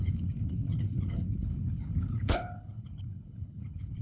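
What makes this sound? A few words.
air rifle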